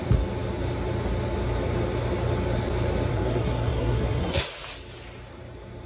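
A scoped bolt-action rifle fired once about four and a half seconds in: a sharp crack with a brief ring-out. A steady low hum runs beneath it and drops away at the shot, and there is a dull low thump near the start.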